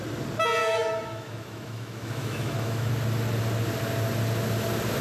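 WDP4 diesel locomotive approaching: its horn sounds one short blast about half a second in. Then the rumble of its engine and the train grows steadily louder as it draws near.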